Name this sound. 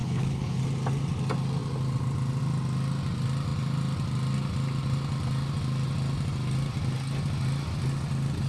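engine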